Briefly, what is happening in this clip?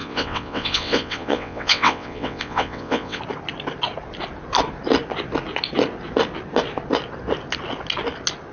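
Close-miked crunching and chewing of raw salad: carrot and cucumber slices being bitten and chewed, a rapid run of sharp crisp crunches.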